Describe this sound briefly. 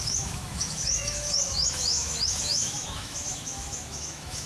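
A bird singing outdoors.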